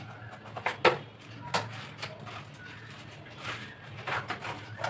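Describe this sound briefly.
Food containers being moved about on refrigerator shelves: scattered knocks and clinks, a few sharper ones, over a faint steady low hum.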